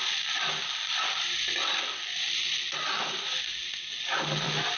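Leftover rice frying in a kadhai with a steady sizzle, while a metal spatula stirs and scrapes it against the pan about twice a second, with a short lull in the middle.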